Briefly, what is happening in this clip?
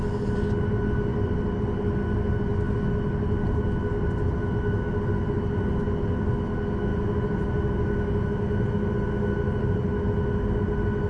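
Cabin noise of a Boeing 737 MAX 8 taxiing, heard from a window seat over the wing: the CFM LEAP-1B engines running at low taxi thrust. It is a steady drone of several held tones over a low rumble.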